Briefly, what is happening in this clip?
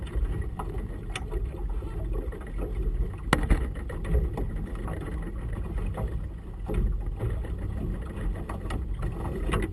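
Boat riding choppy water in gusty wind: a steady low rumble of wind and water.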